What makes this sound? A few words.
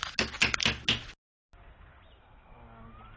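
hammer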